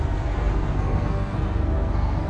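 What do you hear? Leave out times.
Road traffic crossing the concrete bridge overhead.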